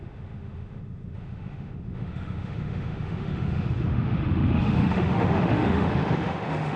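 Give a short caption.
Express passenger train behind a diesel locomotive, passing straight through at speed. The locomotive's low engine rumble grows as it approaches.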